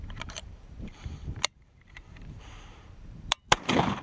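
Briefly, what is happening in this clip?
Martini-Henry carbine firing .577/450 rounds.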